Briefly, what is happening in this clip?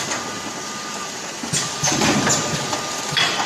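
Automatic case packing machine running.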